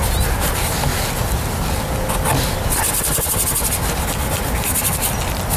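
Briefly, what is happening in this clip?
Oil-paint brush scratching and rubbing across a painting panel in quick strokes.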